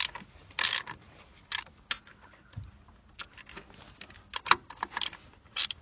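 Socket ratchet wrench clicking in short, irregular bursts as it is swung back and forth to run down engine mount bolts, with light clinks of metal tools.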